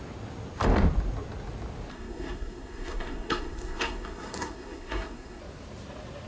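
A door shuts with one loud thud about half a second in, followed by a string of lighter clicks and knocks and a soft thump near the end.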